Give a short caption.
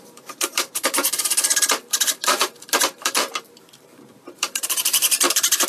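Porter-Cable cordless drill driving screws into a wooden frame in sped-up footage, heard as several bursts of fast, even clicking with short pauses between.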